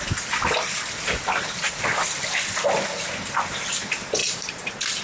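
Footsteps splashing and scuffing through shallow water on a culvert floor, irregular, about two steps a second.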